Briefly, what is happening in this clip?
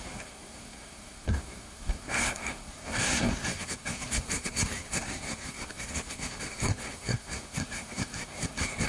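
Cloth wiping a glass lightboard.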